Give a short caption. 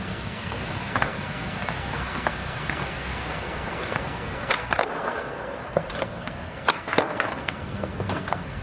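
Skateboard on Tensor Mag Light trucks rolling over smooth concrete with a steady low rumble from the wheels. Several sharp cracks break through from the tail popping and the board landing during flatground flip tricks, some coming in quick pop-and-land pairs.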